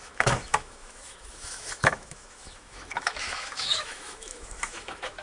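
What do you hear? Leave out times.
Three short sharp knocks spread through, over faint rustling and shuffling, as people and calves move about a straw-bedded wooden calf pen.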